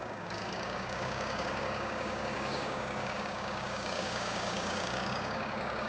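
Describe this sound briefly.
Diesel engine of a small forestry forwarder running as its hydraulic crane works, the engine note shifting as the crane moves.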